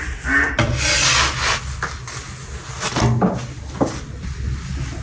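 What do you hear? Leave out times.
Domestic hens clucking.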